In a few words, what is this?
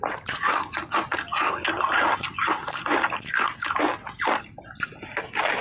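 ice chewing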